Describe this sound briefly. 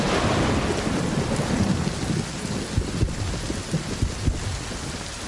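Heavy rain pouring down.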